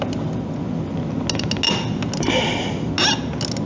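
A 6 mm Allen key working the lower triple-clamp pinch bolt of a motorcycle fork as the bolt is loosened: scattered light metal clicks, one sharp loud click a little before two seconds in, and a brief scrape about half a second later.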